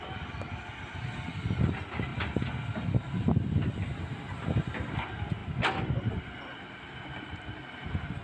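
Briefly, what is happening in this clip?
Tata Hitachi 210 excavator's diesel engine running under load as the hydraulic boom and bucket dig and lift soil, with a few sharp clanks.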